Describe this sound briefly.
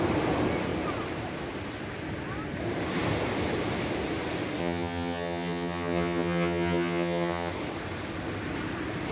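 Small sea waves breaking and washing up over a pebble beach.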